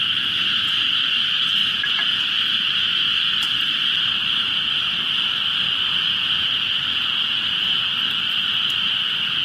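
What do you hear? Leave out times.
A steady, unbroken night-time chorus of calling animals, with a few faint crackles from a wood fire burning in a fire stand.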